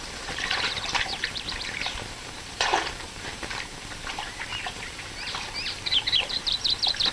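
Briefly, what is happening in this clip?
Birds singing in woodland.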